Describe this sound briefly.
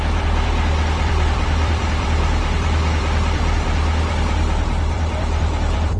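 A ship's engine running with a steady low hum.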